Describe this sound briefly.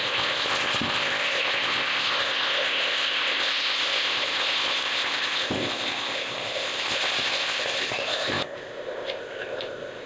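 Small fish frying in hot oil in a steel wok: a steady loud sizzle with scattered sharp pops and crackles from spattering oil.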